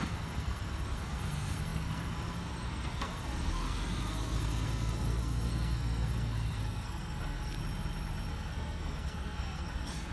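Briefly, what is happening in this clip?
M62 diesel locomotive's two-stroke V12 engine running with a steady low drone.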